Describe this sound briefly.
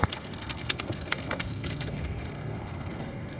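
Light clinks and rattles of fishing gear being handled.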